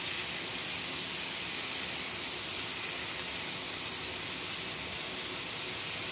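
Vegetables and mushrooms sizzling in a hot oiled frying pan as they are stir-fried: a steady, even hiss.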